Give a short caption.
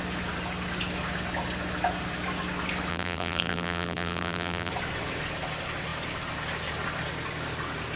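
Aquarium water trickling and dripping, with small ticks of drops and bubbles, over a steady low hum of running equipment.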